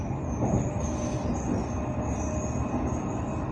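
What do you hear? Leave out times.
A moving passenger train heard from inside the carriage: a steady rumble of wheels on rail with a whine that slowly rises in pitch. Now and then there is a high squeal and a few clicks.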